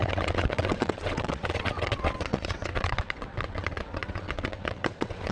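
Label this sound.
fireworks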